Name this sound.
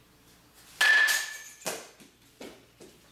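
baseball bat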